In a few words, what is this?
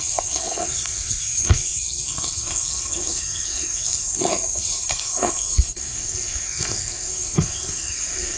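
digging tool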